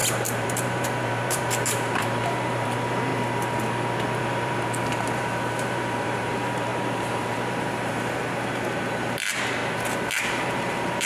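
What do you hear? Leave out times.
Steady hum and hiss of cleanroom ventilation and bench equipment.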